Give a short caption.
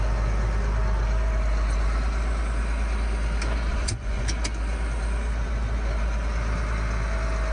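1994 Case IH 7220 Magnum tractor's six-cylinder diesel engine running steadily under the cab floor while the power-shift tractor is worked through its gears.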